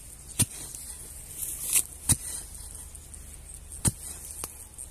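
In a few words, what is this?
hoe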